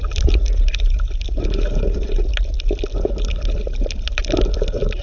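Water bubbling and gurgling, with many small irregular pops over a steady low hum.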